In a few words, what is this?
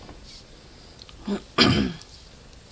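cat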